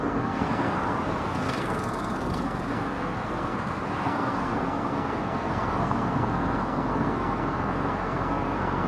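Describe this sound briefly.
Road noise of a car driving through city traffic.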